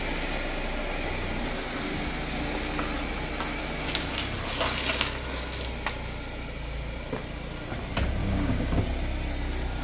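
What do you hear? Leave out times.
A Chevrolet Corsa sedan's engine running at idle, a steady low hum.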